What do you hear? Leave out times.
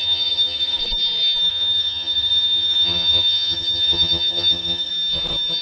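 Disposable face-mask production machine running, giving off a steady high-pitched whine made of a few held tones, with faint clicking from its rollers and gears underneath.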